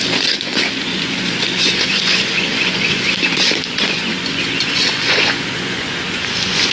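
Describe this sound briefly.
Small hand digging shovel's blade cutting into dry grass turf, a handful of separate crunching, tearing strokes as the plug is cut out around a target.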